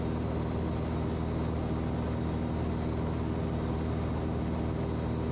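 Cessna 182's piston engine and propeller idling steadily on the landing roll, heard from inside the cabin.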